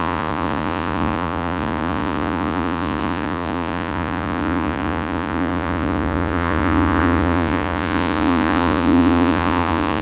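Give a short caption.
Steady road traffic noise.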